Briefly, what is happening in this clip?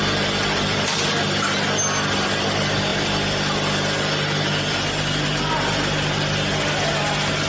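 Automatic bottle filling and capping line running: a steady hum of motors and conveyors.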